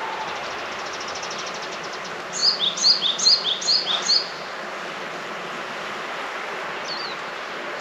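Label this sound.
songbird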